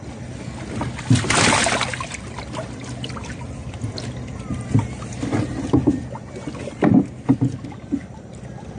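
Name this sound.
water splash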